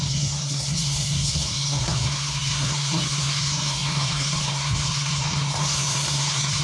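Gram-flour pakoras deep-frying in hot oil in a karahi, a faint steady sizzle, over a low steady hum.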